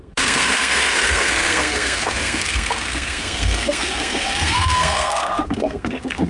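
Chicken feed poured from a scoop into a plastic hanging feeder: a loud rushing hiss of grain that starts suddenly and slowly thins to a trickle, with scattered clicks near the end and a brief rising call partway through.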